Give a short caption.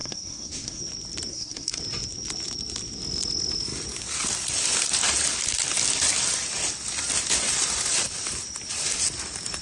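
Dry sesame stalks burning under a cast-iron cauldron, crackling with many small snaps and pops.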